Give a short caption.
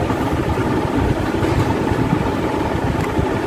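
Steady low background rumble with a few light metal clicks from a screwdriver and fingers working the old carbon brushes out of a motorcycle self-starter motor's brush holder.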